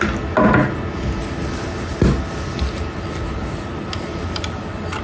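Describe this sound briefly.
Small plastic and metal parts of a disassembled die-cast pull-back toy truck being handled and set down: a few light clicks and knocks.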